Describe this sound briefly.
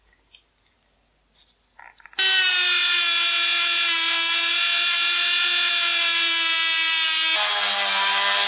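Handheld rotary tool spinning a brass wire brush wheel against a revolver's steel frame and barrel, scrubbing off rust.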